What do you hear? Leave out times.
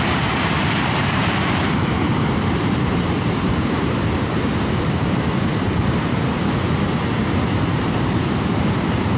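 White-water mountain stream rushing over boulders: a steady noise of tumbling water.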